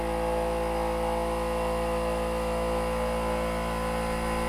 VTartsalon, Taipei - Exhibition layout
Exhibition layout, Construction, Sony PCM D50 + Soundman OKM II